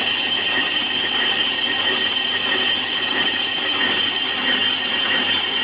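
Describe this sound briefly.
Brake drum lathe turning a rusted, pitted brake drum, the cutting bit skimming the friction surface with a steady high-pitched ringing squeal over the machine's running noise.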